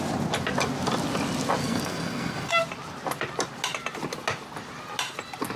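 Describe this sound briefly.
Pipe wrench working the stuck, damaged transom clamp screw of a Johnson 25 hp outboard: irregular metal clicks and knocks as the wrench bites and slips, with several short squeaks from the screw as it turns.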